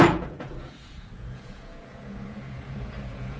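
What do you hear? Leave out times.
Bicycle repair handling sounds at a workbench.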